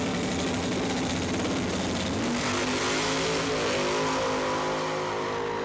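Drag cars launching and accelerating hard down the strip, the nearer one a Fox-body Ford Mustang. The engines are loud and held high on the line. The note shifts about two and a half seconds in as the cars pull away, and it keeps changing as they run downtrack.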